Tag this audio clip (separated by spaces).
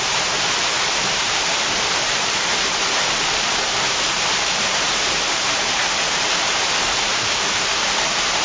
sharp-waterfall field-recording water small-waterfall